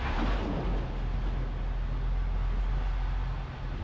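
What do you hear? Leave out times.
Articulated truck's diesel engine running at low revs as the lorry creeps forward, a steady low hum.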